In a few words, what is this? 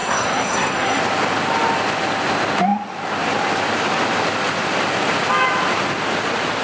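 traffic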